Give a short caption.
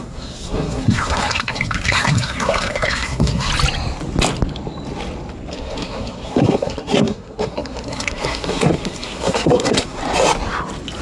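Water trickling and splashing, broken by scattered knocks and clicks.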